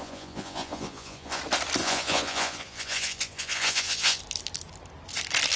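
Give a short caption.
Cardboard shipping box being opened by hand: scattered taps, scrapes and tearing of cardboard and packing tape.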